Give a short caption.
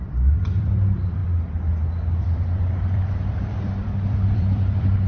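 Chevrolet Trailblazer's engine running at idle, heard at its tailpipe, which hangs down below the bumper.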